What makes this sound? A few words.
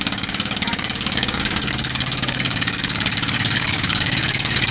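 boat engine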